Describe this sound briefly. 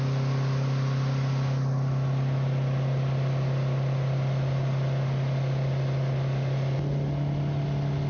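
Outboard jet motor on a jon boat running under way at cruising speed.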